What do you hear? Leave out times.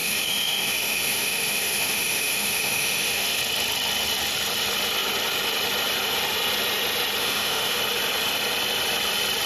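CNC mill spindle running an indexable carbide-insert 82° countersink through aluminum under flood coolant: a steady machine whine with a constant high tone over cutting and spray noise.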